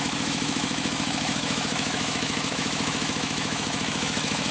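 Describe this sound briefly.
Engine-driven sawmill circular saw blade running and cutting a teak log: a steady engine drone under the dense hiss of the blade through the wood.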